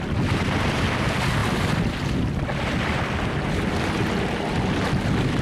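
Small wind-driven lake waves washing onto a gravel shore in repeated swells, with wind buffeting the microphone in a low rumble.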